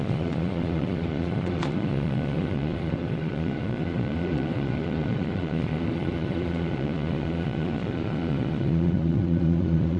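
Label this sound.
airplane cabin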